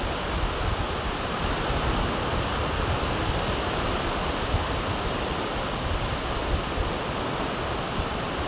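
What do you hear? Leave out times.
Steady wash of ocean surf breaking on a wide sandy beach, with wind buffeting the microphone in uneven low gusts.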